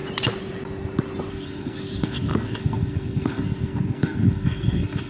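A basketball bouncing on an outdoor hard court as a player dribbles, with a sharp bounce unevenly about once a second. A faint steady hum runs underneath.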